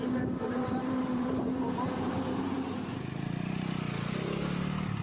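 Motor vehicle engines running on the road: a steady engine hum, then a changing engine note in the second half, cut off suddenly at the end.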